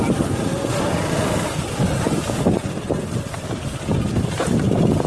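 Motorcycle engine running while riding, with wind buffeting the microphone.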